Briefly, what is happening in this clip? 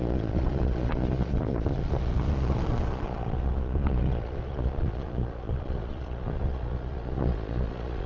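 Wind rushing over the microphone of a moving Honda motor scooter, heaviest in the low end.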